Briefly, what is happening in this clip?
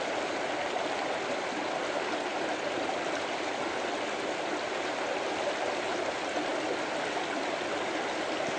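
A brook running: a steady, unbroken rush of flowing water.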